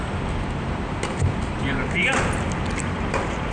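Badminton rackets striking a shuttlecock during a rally: a few light, sharp clicks roughly a second apart.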